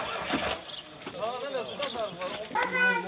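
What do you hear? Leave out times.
Men's voices talking and calling out in an outdoor crowd.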